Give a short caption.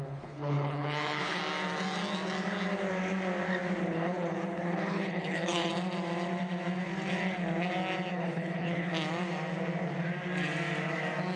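Several Renault Twingo race cars running hard through a chicane, their engines overlapping at high revs with pitch rising and falling as they brake, shift and accelerate.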